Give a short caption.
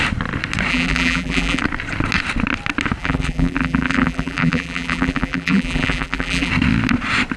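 Paddle strokes in an inflatable kayak: a double-bladed paddle splashing in and out of the water in repeated bursts, with many sharp clicks, crackles and knocks of water and paddle close to the camera.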